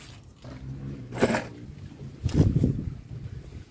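Car cabin with the engine running as a steady low hum, broken by two short louder sounds about a second and a half and two and a half seconds in.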